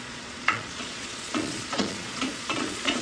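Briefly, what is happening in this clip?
Oil sizzling in a ceramic frying pan.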